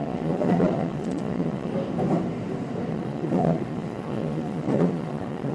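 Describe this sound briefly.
Electric commuter train running on the line, heard from inside the front car: a steady rumble with repeated knocks as the wheels pass over rail joints.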